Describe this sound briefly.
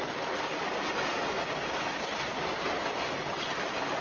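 Freight wagons rolling directly over the track at very close range, steel wheels on the rails making a loud, continuous rumble with repeated clicks.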